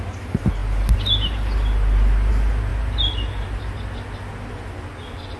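Outdoor ambience: a low rumble that swells about half a second in, a couple of soft knocks, and two short, high, falling bird chirps, about a second and a half and three seconds in.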